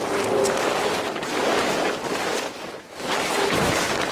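Large plastic tarp rustling as it is dragged off by hand, in two long surges with a short lull about three seconds in.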